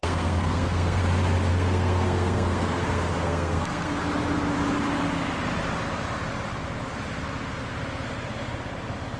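Road traffic: a car going by on a paved road, engine hum and tyre noise, loudest about one and a half seconds in and then slowly fading.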